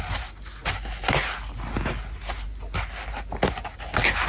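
Paper pages of a pattern book being turned and handled: soft swishes and rustles, the loudest about a second in.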